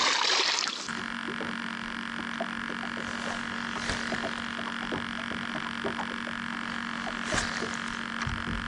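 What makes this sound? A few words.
water splash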